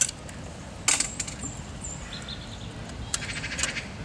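Sharp clicks and a short rapid rattle as the 3.2 mm grill bars in a jet surfboard's water intake are pried and worked by hand, the bars being tested for how firmly they hold.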